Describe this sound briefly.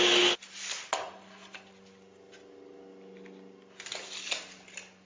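An electric woodworking power tool runs steadily with a constant whine.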